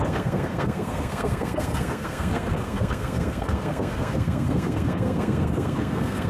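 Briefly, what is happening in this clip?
Railway coaches running at speed through a tunnel behind GWR Small Prairie tank engine 5542, heard from on board: a steady rumble and clatter of wheels on the rails.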